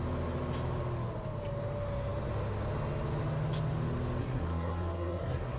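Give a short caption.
Semi truck's diesel engine pulling hard through the gears, heard from inside the cab. A high whine climbs with the revs in each gear and drops sharply at each upshift, about three shifts in all.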